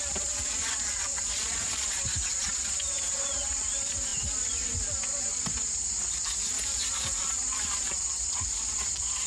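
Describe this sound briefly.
Forest insects: a steady high-pitched insect drone, with lower buzzing that wavers up and down in pitch over it and a few faint clicks.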